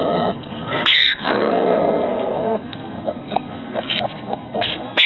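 Ring-tailed cat (Bassariscus astutus) calling: a sustained low call broken by two sudden, loud, shrill outbursts, about a second in and near the end, with a few short calls between them.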